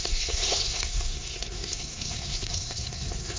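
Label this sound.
deep frying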